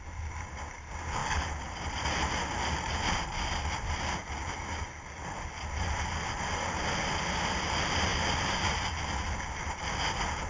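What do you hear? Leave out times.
Wind rushing over a body-worn camera's microphone while skiing downhill, with skis sliding and carving on packed snow.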